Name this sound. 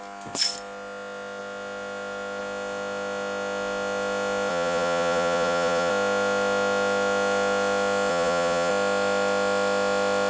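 machine hum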